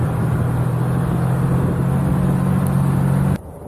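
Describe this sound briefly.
Jeep Wrangler driving slowly along a gravel trail: a steady engine hum with tyre noise that grows gradually louder.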